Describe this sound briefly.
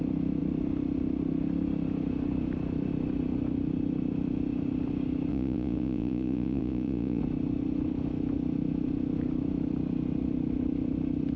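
Yamaha WR250R's single-cylinder four-stroke engine running steadily under way.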